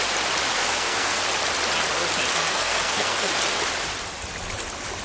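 Rushing water of a shallow river riffle, a steady full hiss. About four seconds in it turns duller as the high end drops away.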